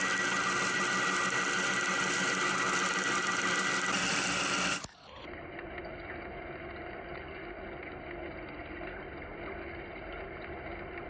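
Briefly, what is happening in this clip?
Monarch engine lathe taking a heavy roughing cut in 1045 steel with a carbide insert under flood coolant: a steady machining sound with a high whine from the cut.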